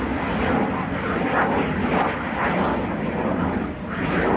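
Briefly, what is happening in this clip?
Jet noise from a Dassault Rafale's twin Snecma M88 turbofan engines as the fighter flies its display overhead.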